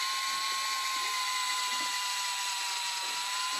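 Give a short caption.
Electric fishing reel's motor winding in line, a steady whine whose pitch wavers slightly up and down, as a hooked fish is hauled up from depth.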